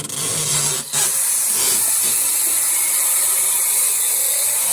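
Bathroom sink faucet running, water filling a plastic drink bottle, a steady hiss that comes on abruptly as the tap is opened.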